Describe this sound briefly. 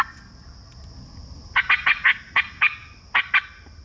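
Turkey yelps on a hunter's mouth call.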